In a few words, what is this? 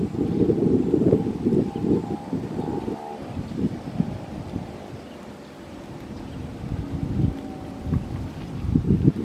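wind noise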